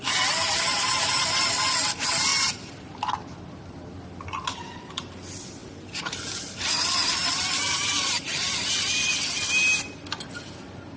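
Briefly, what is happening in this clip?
Cordless drill-driver spinning in short bursts as it backs bolts out of an electric scooter's front fork.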